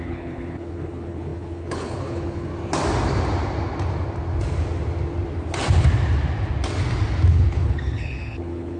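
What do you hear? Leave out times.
Badminton rackets striking a shuttlecock, about ten sharp cracks at irregular intervals that echo in a large hall. Low thuds of footwork run under them, with a few brief high squeaks, typical of shoes on the court.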